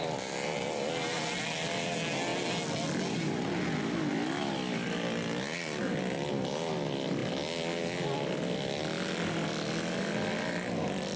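Several dirt-bike engines revving up and down together, their pitches rising and falling and overlapping as the bikes race and struggle through mud.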